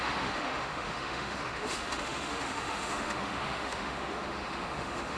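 Diesel engine of heavy earthmoving equipment running steadily, a constant low rumble with mechanical clatter.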